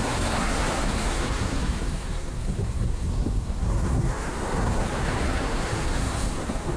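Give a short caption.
Surf washing onto a sandy beach.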